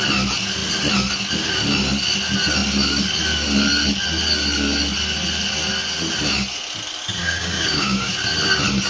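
Angle grinder with a disc grinding down the side of a linden-wood bowl: a steady motor whine, easing briefly about six and a half seconds in.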